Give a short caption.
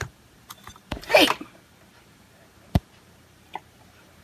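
Handling noise from a phone filming a screen: a few scattered sharp clicks and taps.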